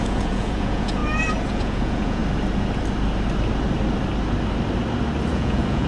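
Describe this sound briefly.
Steady low rumble of a car's cabin.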